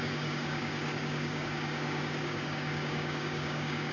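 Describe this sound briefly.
Weiler Matador SV lathe running steadily at 600 rpm under power feed, its carbide roughing insert turning down the outer diameter of a round bar 1 mm deep. A constant machine hum with steady tones.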